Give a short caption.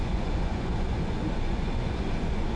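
Steady rushing flight-deck noise in a Boeing 737-800 in flight on approach: airflow and engine noise heard from inside the cockpit, deepest at the low end, with faint steady tones.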